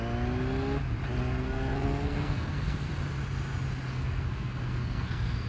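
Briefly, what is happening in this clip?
Kawasaki Z1000's inline-four engine accelerating hard.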